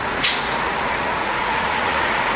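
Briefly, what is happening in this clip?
Steady roadside traffic and idling truck engine noise.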